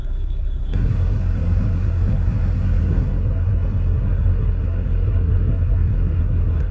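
A low hum, then about a second and a half in the diesel engine of a tracked mini excavator comes in suddenly and runs steadily.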